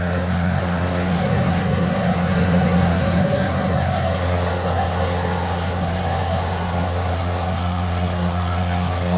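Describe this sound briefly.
Tractor engine running steadily, driving the PTO-powered rotating brushes of a Sisis Osca 3 artificial-turf brush.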